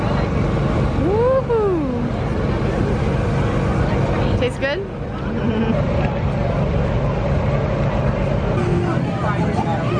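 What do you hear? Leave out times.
Crowd chatter and general outdoor noise over a steady low mechanical hum.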